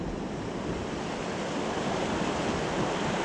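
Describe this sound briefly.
Ocean surf washing steadily, a even rush of water noise.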